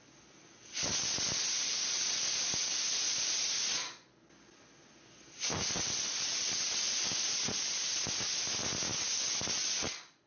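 Stovetop pressure cooker whistling twice: steam jets out past the weight valve in two loud hisses, the first about three seconds long and the second about four and a half, with a few clicks among them. These are the two whistles that mark the cooking as done.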